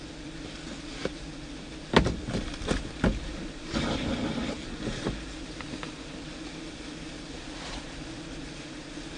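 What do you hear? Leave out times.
A swarm of German wasps (Vespula germanica) buzzing steadily around a disturbed nest, with a few brief rustles and knocks breaking in.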